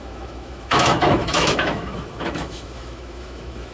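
An electric range's oven door pulled open about half a second in, followed by shorter clunks and scrapes as a glass baking dish is taken out of the oven.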